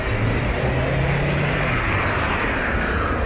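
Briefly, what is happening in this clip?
Road traffic: the steady rumble and tyre hiss of vehicles passing.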